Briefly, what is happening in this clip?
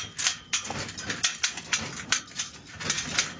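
A small horse-drawn lorry on motorcar wheels and its harness rattling and clanking without a break as it is pulled over rough, rocky ground: a rapid, irregular clatter, really noisy.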